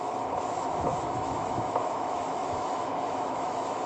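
Whiteboard duster rubbing back and forth across a whiteboard, a steady scrubbing over a constant background hum, with a couple of faint soft knocks.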